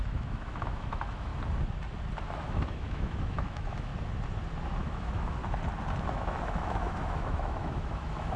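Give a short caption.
A vehicle travelling along a road: a steady low engine and road rumble, with wind buffeting the microphone.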